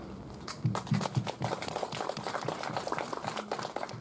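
Audience applauding: irregular clapping that begins about a second in and keeps going.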